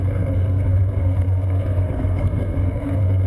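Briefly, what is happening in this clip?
Steady, loud rumble of road vibration and wind noise picked up by a seat-post-mounted GoPro Hero 2 action camera on a moving bicycle, with a constant low drone.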